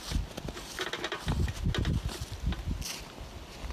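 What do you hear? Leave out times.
Footsteps and handling noise as a hive scale is set up: the chain and metal lifting stand clink and knock at irregular moments.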